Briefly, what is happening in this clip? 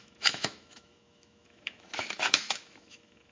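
Sig P322 .22 LR pistol being handled and dry-fired.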